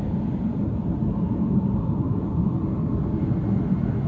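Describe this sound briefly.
Airliner cabin noise: the steady, loud low drone of jet engines and airflow heard inside the passenger cabin.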